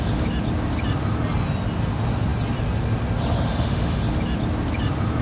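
Outdoor ambience: a low steady rumble with a small bird chirping briefly five times.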